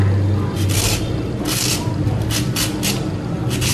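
Raw peeled beetroot being shredded on a plastic julienne grater into a bowl: a series of short scraping strokes, roughly one every half second, irregularly spaced.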